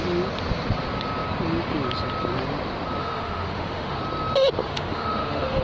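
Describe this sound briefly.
Road traffic passing steadily.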